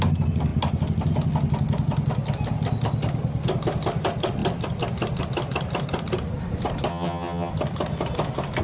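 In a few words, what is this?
machine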